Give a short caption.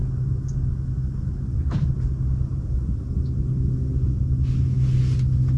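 Scattered light clicks and knocks of fishing gear being handled, about a dozen.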